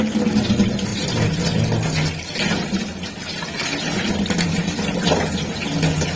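Tap water running and splashing as turtles are rinsed, with a few light knocks.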